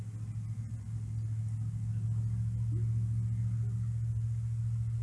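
Low, steady rumble of a distant engine, swelling over the first two seconds and then holding.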